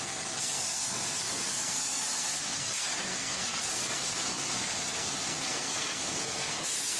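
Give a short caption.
Sawmill log-processing machinery running: a steady, loud mechanical din with a hissing top end as logs feed along roller conveyors into the machines.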